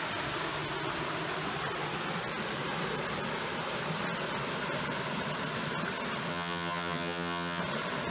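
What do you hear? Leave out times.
Small woodland stream running over low rock cascades: a steady rush of water.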